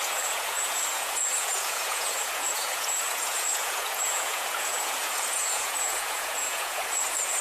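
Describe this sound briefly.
Shallow forest stream running over rocks and logs, a steady rushing of water.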